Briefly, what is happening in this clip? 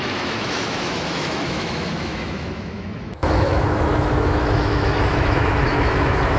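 A four-engine military jet flying low overhead: a loud rushing jet noise whose pitch sweeps down as it passes. Before and after it, cut in abruptly, is a deep steady jet-engine rumble with a faint steady whine.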